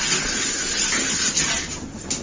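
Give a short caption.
Almond pieces dropped into ghee in a stainless steel pan.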